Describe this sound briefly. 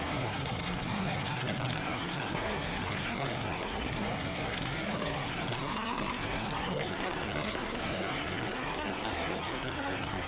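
Several four-stroke racing kart engines running hard together in a close pack, heard from a camera mounted on a kart. The sound is loud and steady, and the engine pitch wavers as the karts work through the corners.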